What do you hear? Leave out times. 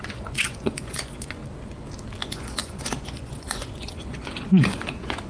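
Close-miked eating of crispy fried chicken: biting, chewing and many wet mouth clicks.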